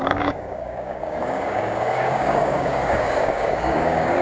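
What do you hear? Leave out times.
Lada Niva 4x4 engines revving up and falling back again and again as the cars churn through deep mud ruts, over a steady rushing noise.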